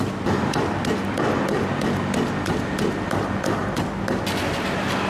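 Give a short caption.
Wooden pestle pounding chillies and salt in an earthenware mortar.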